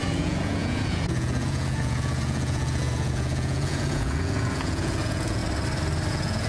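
Modified off-road 4x4's engine running hard as it climbs a steep slope. The engine note dips and then picks up again about halfway through.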